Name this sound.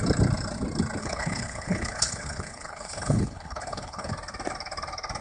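vehicle engine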